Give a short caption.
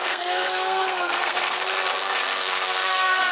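Petrol push lawn mower engine running steadily as the mower cuts grass.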